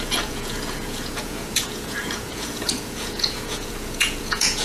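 A person chewing a mouthful of sausage and vegetable stir fry close to the microphone, with scattered short clicks, over a faint steady hum.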